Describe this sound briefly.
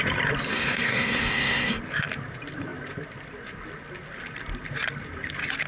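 Scuba diver breathing through a regulator underwater.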